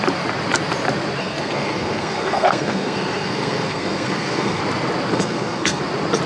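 Steady high-pitched insect drone over outdoor background noise, with a few small clicks and one short louder sound about two and a half seconds in.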